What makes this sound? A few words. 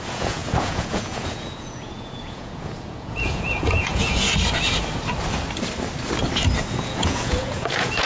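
paper rustling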